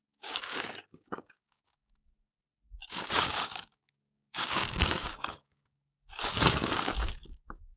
Sound effects > Natural elements and explosions
sounds of rock movements from a plant tray. emulating someone scraping on the ground, dragging objects or rock falling sounds.